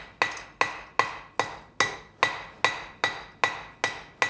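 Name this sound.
hammer on anvil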